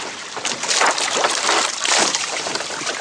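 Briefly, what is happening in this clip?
Sea water lapping and splashing against a kayak's hull, with scattered knocks and rustles as a landed sea bass is handled aboard.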